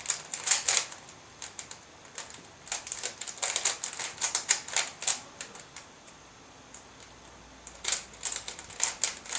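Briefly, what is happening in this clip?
A Square-1 puzzle being speedsolved: rapid clicking and clacking of its plastic layers as they are twisted and sliced.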